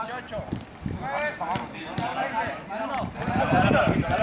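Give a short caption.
A football kicked back and forth in a quick passing drill: a string of short, sharp thuds at irregular intervals, with players shouting and calling out over them.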